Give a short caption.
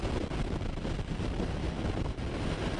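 Steady wind rush buffeting the microphone while riding a Kawasaki Ninja 1000 at road speed, with the motorcycle's engine and road noise running underneath.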